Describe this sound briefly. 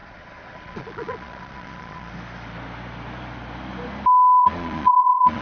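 Lada Niva engine running and growing louder as it drives through muddy water, with water splashing around the wheels.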